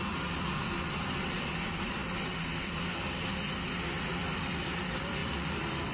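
Heavy armoured vehicle's engine rumble on a film soundtrack, steady and loud, played through cinema speakers and picked up by a phone in the audience.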